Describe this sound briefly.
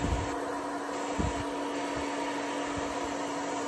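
Handheld hair dryer running steadily.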